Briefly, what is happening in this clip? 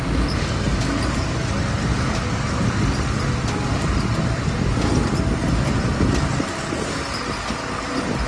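Several ATV engines running steadily as a line of quad bikes rides along a dirt track.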